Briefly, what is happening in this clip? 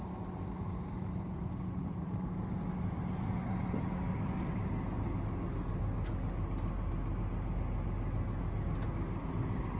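Hino 338 box truck's 7.6-litre diesel engine idling steadily.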